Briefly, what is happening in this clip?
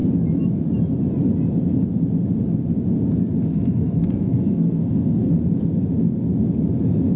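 Steady low roar of an Airbus A320-family jet airliner's engines and rushing air, heard from inside the passenger cabin during the climb after takeoff.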